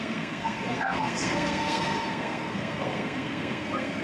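Indistinct background voices and room noise, with one sharp knock about a second in and a faint thin steady tone lasting about two seconds.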